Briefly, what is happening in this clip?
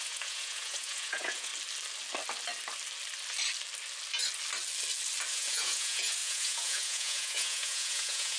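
Tomato and onion sizzling as they fry in oil in a black kadai, with a metal spatula scraping and clicking against the pan as they are stirred.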